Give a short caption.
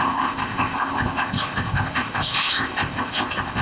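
A Doberman panting steadily, faint.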